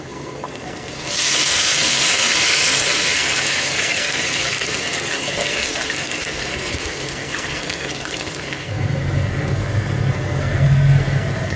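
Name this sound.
deep frying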